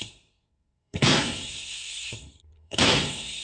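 Butane-and-air pulsed detonation engine with a spring (Shchelkin spiral) in its acrylic tube, firing three times about two seconds apart. Each shot is a sharp, loud bang followed by about a second of hiss that ends in a small click.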